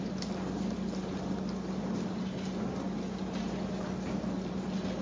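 A felt-tip marker writing on a plastic zip-top freezer bag, a faint scratchy rubbing, over a steady low hum and hiss.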